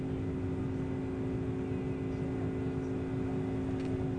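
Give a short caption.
Boeing 747-400's General Electric CF6 turbofan engines running at takeoff thrust, heard inside the cabin: a loud, steady rumble with a few fixed droning tones as the jet lifts off the runway and climbs.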